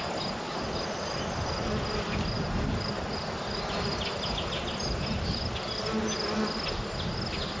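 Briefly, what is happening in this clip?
Field ambience.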